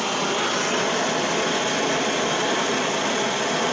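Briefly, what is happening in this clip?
Handheld gas blowtorch burning with a steady, even hiss, its flame heating a small steel part to heat-blue it.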